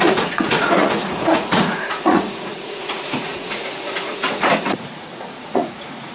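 Cat flap in a door knocking and rattling a few times as a fat cat squeezes through it, the loudest knocks about two seconds in.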